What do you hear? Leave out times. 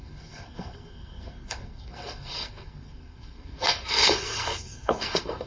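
Plastic sheet and craft materials being handled on a tabletop: scattered clicks, taps and rubbing.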